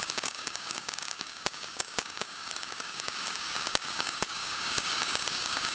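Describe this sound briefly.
Ground firework fountains hissing steadily as they spray sparks, with scattered crackles.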